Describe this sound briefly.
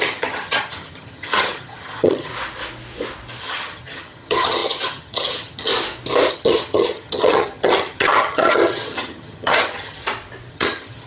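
A utensil scraping and knocking against a stainless steel mixing bowl as a damp sugar-and-water mix is scooped out, with crunchy packing of the sugar into a wooden frame.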